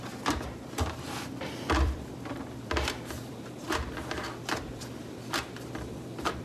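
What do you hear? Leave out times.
Hands shaping bread dough on a metal baking tray.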